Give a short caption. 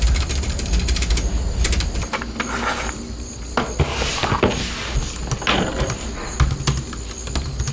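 Typing on a laptop keyboard: a fast, irregular run of key clicks.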